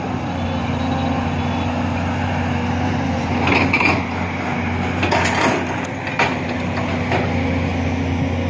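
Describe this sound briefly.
SANY long-reach crawler excavator's diesel engine running steadily, with the hydraulics working as the bucket digs earth, and repeated short clanks and scrapes from the bucket and arm.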